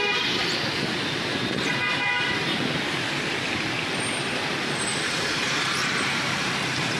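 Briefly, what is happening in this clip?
City street traffic heard from a moving motorbike: a steady rush of road and engine noise.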